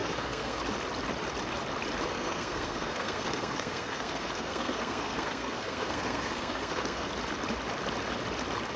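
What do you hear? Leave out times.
Shallow river water babbling steadily over stones and through a small rocky cascade.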